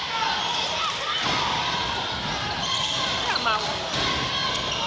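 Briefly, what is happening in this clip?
Basketball game sounds in a gym: the ball dribbling on a hardwood court under constant shouting and chatter from players and spectators.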